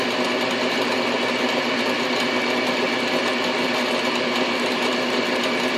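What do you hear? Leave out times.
Metal lathe running steadily with a quarter-inch drill bit spinning in the chuck, not yet touching the aluminium pulley: an even motor and drive hum with a steady whine.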